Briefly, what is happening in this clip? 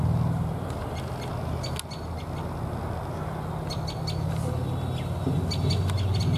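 Common tailorbird calling: quick runs of short, sharp, repeated notes, coming in several bursts over a steady low rumble.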